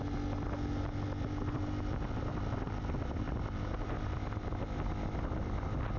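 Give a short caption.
A motor vehicle's engine running steadily while under way, with wind rushing over the microphone.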